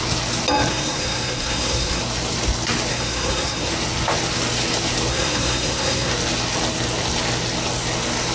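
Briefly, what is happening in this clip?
Sliced mushrooms sautéing in a frying pan, nearly done, with a soft steady sizzle while a spatula stirs them. A few sharp taps and scrapes of the spatula on the pan stand out.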